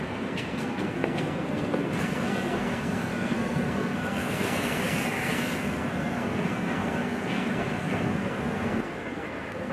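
A steady low mechanical rumble with a few faint clicks. About eight and a half seconds in it drops abruptly to a quieter background.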